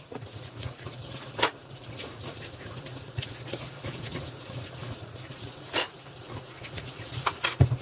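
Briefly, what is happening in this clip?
Dishes and utensils being handled at a kitchen sink.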